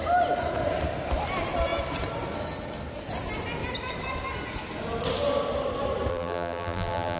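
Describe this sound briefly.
Floorball game noise: children's voices shouting and calling out, with frequent sharp clacks of plastic floorball sticks and ball striking each other and the wooden floor, echoing in a large sports hall.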